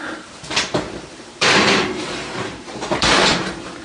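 Kitchen oven door opened with a sudden clack about one and a half seconds in, then shut with a sharp thud about a second and a half later, as a baking pan goes in.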